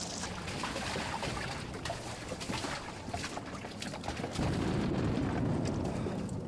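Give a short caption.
War-film battlefield ambience: a crackling hiss with scattered small clicks.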